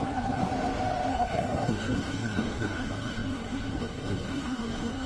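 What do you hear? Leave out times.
Berlin S-Bahn class 485 electric train passing close and running away on the rails.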